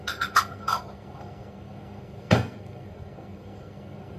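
Kitchen containers and utensils handled on a counter: a quick run of four light clinks, then one solid knock about two and a half seconds in, and a single click near the end.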